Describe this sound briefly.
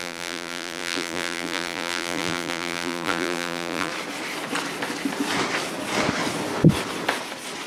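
Whiteboard duster wiping across a whiteboard in faint, uneven rubbing strokes, with a single dull thump late on.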